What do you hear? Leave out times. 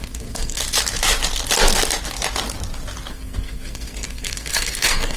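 Foil trading-card packs being torn open one after another, the wrappers crinkling.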